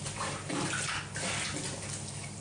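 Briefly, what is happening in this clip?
Soap-lathered bath sponges squeezed and worked by hand in a sink of water.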